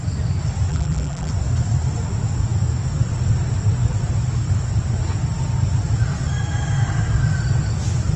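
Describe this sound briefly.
Steady, high, thin insect drone over a steady low rumble.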